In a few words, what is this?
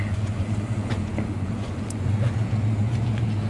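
car engine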